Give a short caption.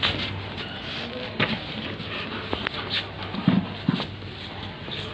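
Labrador retriever tugging and shaking a cloth in a game of tug-of-war.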